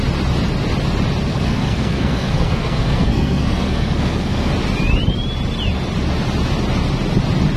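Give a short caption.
Wind buffeting the microphone aboard a moving river boat, over a steady low rumble of engine and water.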